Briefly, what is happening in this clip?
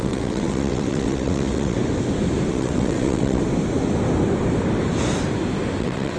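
Surf breaking and washing up a sandy beach, with wind rumbling on the microphone, steady throughout. A few faint clicks can be heard now and then.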